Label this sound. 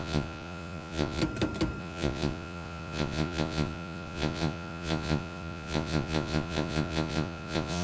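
CNC cutting machine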